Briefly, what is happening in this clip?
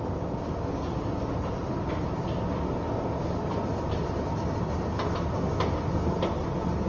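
Escalator running as it carries a rider up, a steady low rumble and hum.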